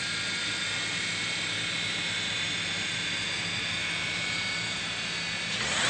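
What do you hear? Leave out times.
Supercharged Toyota Land Cruiser V6 with a TRD supercharger.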